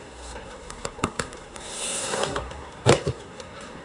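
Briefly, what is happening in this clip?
Padded nylon lens case being pulled up out of a cardboard box, rustling and scraping against it with a few light knocks.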